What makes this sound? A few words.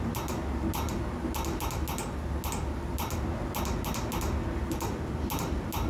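phone typing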